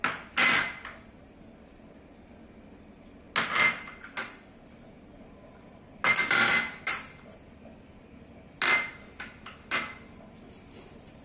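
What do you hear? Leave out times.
Small glass bowls clinking against a stainless steel plate as spice powders are tipped out, in five short groups of sharp taps, each with a brief metallic ring.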